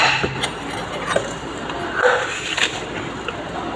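Several sharp knocks and clinks as kitchen items are handled and set down around a glass mixing bowl on a stone countertop, one near the start and others about a second apart, some with a brief glassy ring.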